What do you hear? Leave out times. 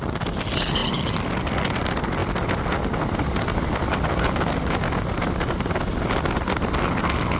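Wind rushing over the microphone of a moving vehicle, a steady loud rush mixed with road noise.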